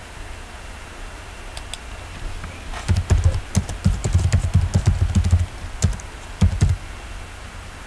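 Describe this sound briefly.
Computer keyboard being typed on in several bursts of rapid keystrokes, with short pauses between the bursts.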